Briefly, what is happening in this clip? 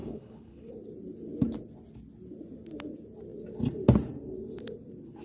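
Domestic pigeon cooing low and continuously, with several sharp knocks scattered through it.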